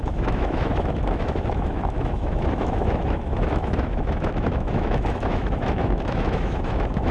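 Steady rumble of a vehicle driving along an old rail-bed off-road trail, with wind buffeting the microphone.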